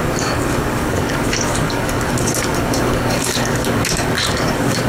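Half a lemon squeezed by hand over a glass bowl: faint, short wet squishes and crackles. They begin about one and a half seconds in and come more often toward the end.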